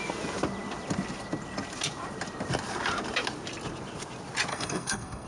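Scattered sharp clicks and knocks of hands handling the car radio unit and its metal mounting bracket in the dash opening. The strongest knocks come about two seconds in and near the end.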